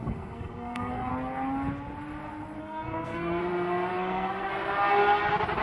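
BMW E21 sports sedan race car's engine under hard acceleration, one long pull with the pitch rising steadily for about five seconds. It grows louder as the car approaches, is loudest near the end, then falls away suddenly.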